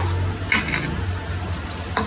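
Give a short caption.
Kitchenware being handled: dishes and utensils knocking and clinking now and then.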